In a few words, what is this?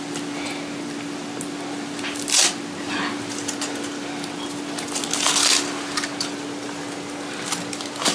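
foil wrapper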